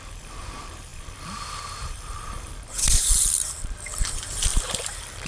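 Sharp clicks and knocks of a fishing rod and spinning reel being handled close to the microphone: one loud click about three seconds in, a few lighter knocks, then another sharp click near the end, over a low steady rumble.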